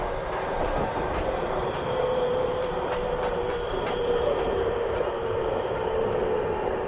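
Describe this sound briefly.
JR Kyushu 811 series electric train with outer-fan traction motors running, heard from inside the passenger cabin: a steady motor and fan whine over wheel and rail noise.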